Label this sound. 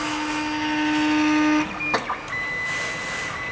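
3D printer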